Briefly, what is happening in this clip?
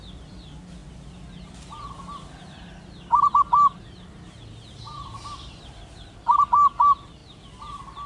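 Male zebra dove (perkutut) singing.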